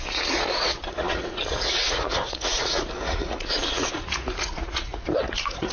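Close-miked eating sounds: a person biting and chewing a sausage, with dense, irregular wet clicks and smacks of the mouth.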